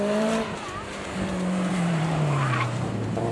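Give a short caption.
A competing sedan's engine under hard acceleration.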